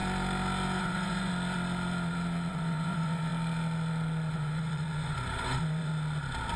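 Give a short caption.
Buell 1125R's liquid-cooled V-twin engine running hard at track speed, its note rising and falling with the throttle.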